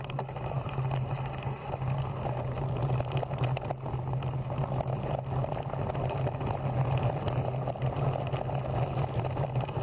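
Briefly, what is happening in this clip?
Electric mountain bike riding over a bumpy dirt forest trail, heard from a camera on the handlebar: a steady low hum under rough tyre and rattle noise, with many small knocks from the bumps.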